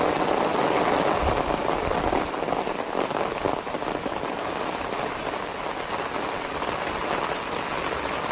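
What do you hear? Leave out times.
Heavy rain falling steadily on a wet road: a dense, even hiss.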